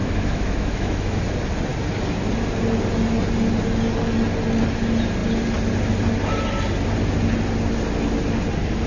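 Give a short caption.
Steady drone of heavy hydraulic unloading machinery tipping a sugarcane-laden truck.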